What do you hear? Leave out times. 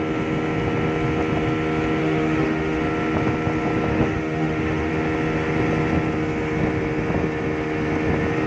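Yamaha 200 hp outboard motor running steadily at speed while driving a fully loaded passenger speedboat, with wind and rushing water behind it.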